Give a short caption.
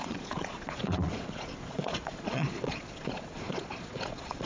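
A mother dog licking her newborn puppy: soft, wet licking and smacking in short, irregular clicks.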